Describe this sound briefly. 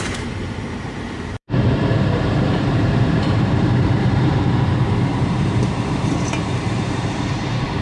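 Large stockpot of crab boil at a rolling boil: a steady, low, noisy rumble, with a couple of light clinks.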